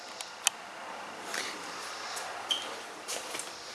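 Low, steady background hiss of a quiet garage with a few faint clicks and ticks, the sharpest right at the start and another about two-thirds of a second in.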